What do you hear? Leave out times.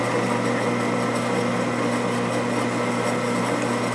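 Drill press running steadily, its twist bit cutting into a metal bearing flange to make the tap-drill hole for an 8-32 thread.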